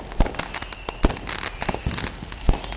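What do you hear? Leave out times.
Many consumer fireworks going off at once: a dense run of firecracker crackle and the bangs of aerial shells.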